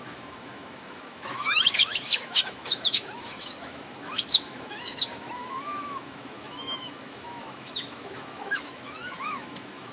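Young long-tailed macaques squealing: a run of shrill, falling squeals starts about one and a half seconds in and lasts about two seconds, followed by a few shorter squeaks and softer rising-and-falling coos.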